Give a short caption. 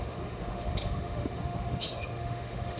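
Steady low drone of ship diesel engines as a car carrier is pushed off its berth by a tug.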